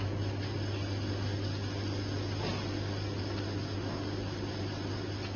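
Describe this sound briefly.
Heat-shrink machine running steadily while it heats and shrinks a plastic sleeve onto a battery pack: a constant electric hum over a rushing noise, with a few faint ticks.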